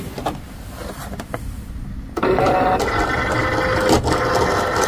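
Cricut Explore Air 2 cutting machine running: a few light clicks, then about halfway through the motors start a steady mechanical whine as the tool carriage and mat move, with a couple of sharp clicks near the end.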